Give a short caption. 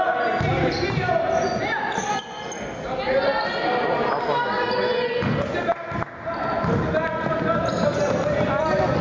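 Basketball game on a hardwood gym court: the ball bounces as it is dribbled, with voices calling and shouting over it throughout.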